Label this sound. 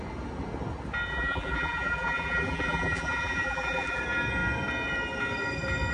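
crossing bell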